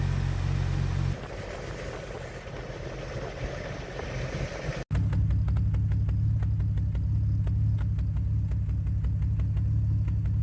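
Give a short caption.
Jeep Wrangler TJ engine idling steadily just after start-up. It still has the cylinder 3 misfire, worst at idle, that a new coil pack has not cured.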